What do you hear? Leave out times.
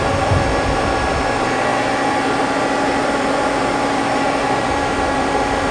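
Steady fan and electrical hum of an idle Mazak CNC lathe.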